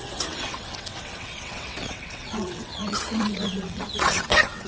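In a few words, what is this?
chicken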